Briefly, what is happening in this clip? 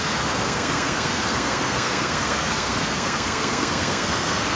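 A river running: a steady, even rush of flowing water.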